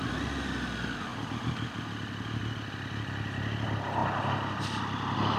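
Triumph Street Triple 765RS inline three-cylinder engine running steadily at modest revs, through Spark headers and an Akrapovič link pipe with the baffle installed. A brief clatter comes about one and a half seconds in.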